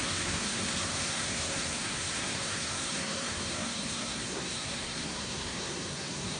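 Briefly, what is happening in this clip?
Plastic pelletizing line running.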